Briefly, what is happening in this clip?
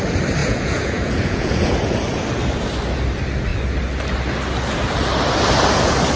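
Ocean surf breaking and washing up the beach.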